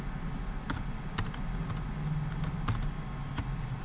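Typing on a computer keyboard: several separate key clicks at an irregular pace, over a low steady hum.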